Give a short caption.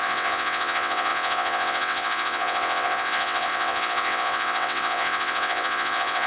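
Sankyo Dualux 1000 8mm movie projector running: a steady, fast mechanical clatter and whirr.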